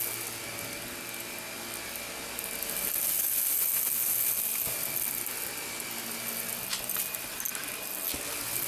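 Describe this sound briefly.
Vacuum cleaner running with a steady high whine.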